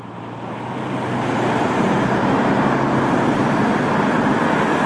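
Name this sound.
traffic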